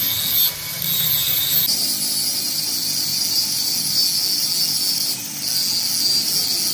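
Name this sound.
angle grinder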